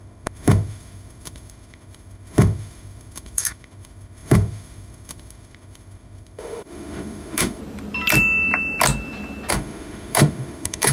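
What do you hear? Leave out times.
Slime being handled.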